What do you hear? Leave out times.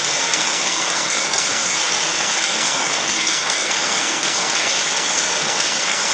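Steady rain falling on an iron roof, a loud, even hiss with no pauses.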